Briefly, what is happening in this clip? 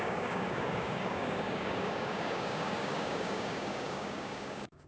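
Ocean surf on a sandy beach.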